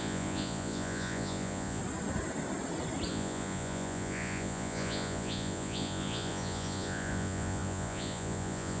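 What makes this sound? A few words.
birds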